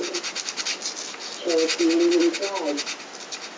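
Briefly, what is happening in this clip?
Fine sandpaper rubbed in quick, short, repeated strokes against the plastic body of a Marx four-wheel freight car.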